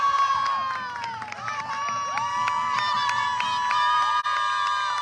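A crowd cheering, with many high voices holding long, overlapping shouts.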